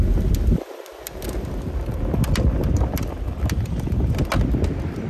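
Split firewood burning inside a clay dome oven, crackling with scattered sharp pops, the loudest about four and a half seconds in.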